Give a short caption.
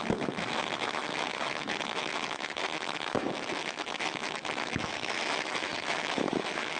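Dominator 'Bigger Than Yours' 500-gram fireworks cake firing.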